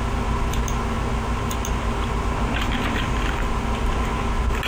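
A few scattered computer mouse clicks, the loudest near the end, over a steady low hum.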